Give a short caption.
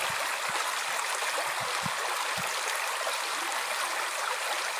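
Shallow brook babbling over stones: a steady rush of running water.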